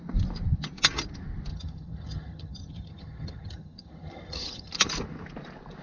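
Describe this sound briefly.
Clinking of metal climbing gear, such as carabiners, in a few sharp separate clinks.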